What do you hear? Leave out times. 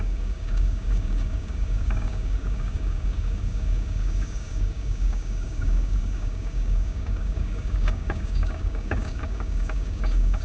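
Off-road 4x4 driving slowly along a rutted dirt trail, heard from a camera mounted on its hood: a steady low rumble of engine and tyres with frequent light rattles and knocks as the vehicle bounces over the ruts.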